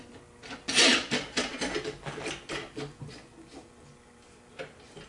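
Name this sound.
screen-printing press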